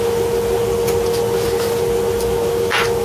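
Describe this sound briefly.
Small handling sounds of a circuit board and wires on a cutting mat: a few sharp clicks and taps.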